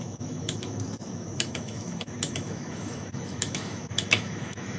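Click-type torque wrench clicking on clutch cover bolts during the final tightening pass at 89 inch-pounds: a scatter of faint, sharp clicks at uneven spacing, some in quick pairs.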